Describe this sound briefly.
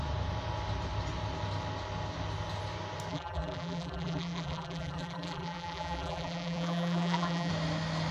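Kingroon desktop 3D printer running: a steady mechanical hum with several held tones from its stepper motors and cooling fans.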